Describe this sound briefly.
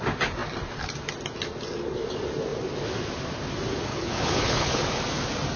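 Gusty night wind hissing and rustling through foliage.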